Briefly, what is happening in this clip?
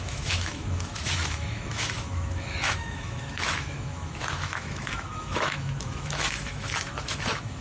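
Footsteps walking over a concrete path littered with gravel, broken brick and dry leaves: a run of uneven scuffs and clicks, with a steady low rumble under them.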